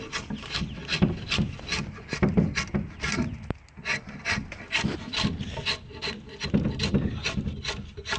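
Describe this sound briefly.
8-inch straight drawknife shaving bark off a wooden fence post in quick repeated strokes: a rasping scrape of steel blade on wood.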